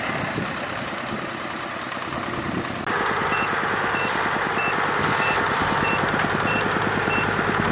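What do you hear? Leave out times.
A truck loaded with a rice combine harvester drives past on a rough dirt road, its engine running amid knocks and rattles.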